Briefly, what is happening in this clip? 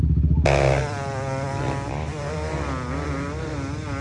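Dirt bike engine under hard throttle on a steep hill climb.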